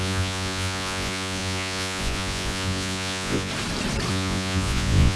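Heavy thunderstorm rain pouring steadily, with low rumbling underneath that swells near the end.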